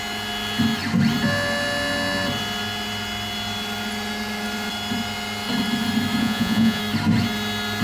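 X-Carve's NEMA 23 stepper motors whining steadily as they drive the carriage back and forth along a test line while the driver current is being tuned. They give several pitched tones that jump to new pitches when a move changes, with rougher low-pitched stretches about a second in and again from about six to nine seconds.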